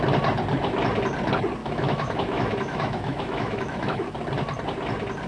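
A small machine clattering rapidly and steadily.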